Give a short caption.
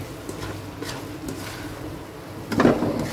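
Tomatoes, shallots and chili paste sizzling in a non-stick wok while a spatula stirs and scrapes through them.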